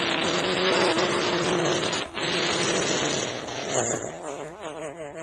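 A man wailing hysterically, half laughing and half sobbing: a long hoarse, strained cry, then quavering, pulsing wails.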